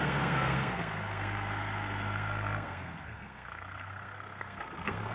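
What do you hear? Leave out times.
Kubota tractor's diesel engine working under load as its front dozer blade pushes soil, the engine note rising and easing off several times.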